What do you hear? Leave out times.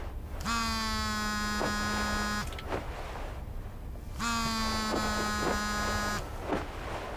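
Mobile phone ringing on a bed with its vibration buzzing.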